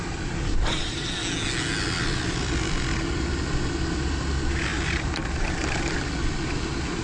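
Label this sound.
fishing reel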